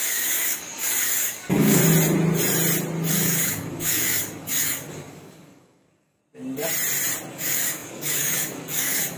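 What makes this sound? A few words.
spray can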